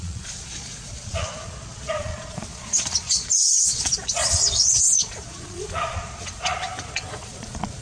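Infant long-tailed macaque crying in distress: short whimpering calls, then two loud, piercing screams about two and a half seconds in that last some two seconds together, then whimpering again.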